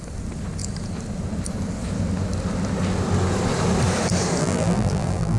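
A vehicle passing on a slushy, icy street, its tyre noise swelling to a peak about three and a half to four and a half seconds in and then easing, over a low wind rumble on the microphone.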